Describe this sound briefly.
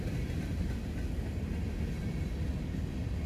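Freight train cars rolling past on the track: a steady, loud rumble of wheels on rail.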